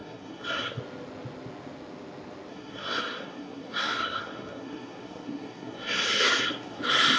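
A man breathing heavily and noisily in and out close to the microphone: three breaths, the last one loudest.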